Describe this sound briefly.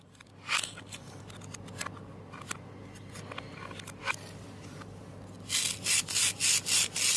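A plastic toy knife sawing back and forth through Velcro-joined plastic toy fruit on a plastic cutting board.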